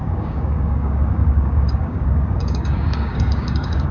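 Fishing reel clicking while a heavy hooked carp is played: a few single sharp ticks, then quick runs of ticks near the end, over a steady low rumble.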